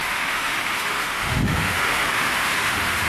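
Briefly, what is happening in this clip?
Steady hiss of falling rain.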